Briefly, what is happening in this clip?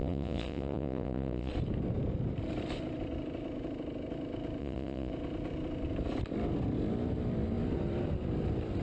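Off-road motorcycle engine being ridden hard, revs rising and falling through the gears, with occasional knocks as the bike bounces over rough ground.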